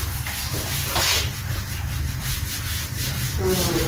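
Board duster rubbing back and forth across a chalkboard in repeated strokes, wiping off chalk writing, with one brief louder noise about a second in.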